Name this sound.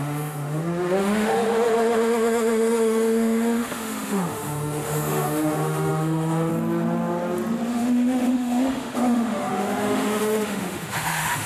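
rally car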